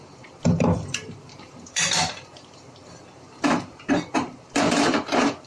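Steel cooking pots and a metal spoon clanking and scraping against each other on a gas stove: a run of short, sharp metal clatters, some ringing briefly.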